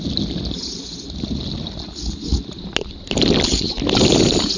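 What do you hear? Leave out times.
Underwater recording of scuba diving.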